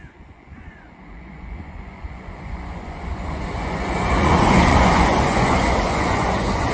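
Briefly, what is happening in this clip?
A Great Western Railway passenger train approaches and passes at speed.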